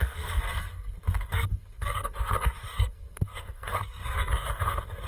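Wind buffeting a pole-mounted action camera's microphone in uneven gusts, with a few sharp knocks as the pole is handled.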